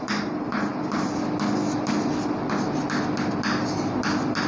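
Chalk writing on a chalkboard: a word written in short scratching, tapping strokes, about three or four a second.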